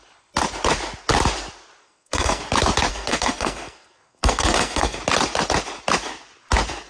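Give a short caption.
Several pistols firing at will along a shooting line, sharp shots in quick uneven clusters that overlap.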